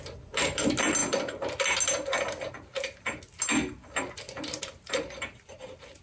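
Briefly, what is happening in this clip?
Small steel parts of a threaded press tool clinking and rattling as its spacers, bearing and nut are fitted and turned by hand onto the crankshaft snout.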